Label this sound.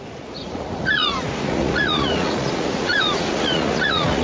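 ocean waves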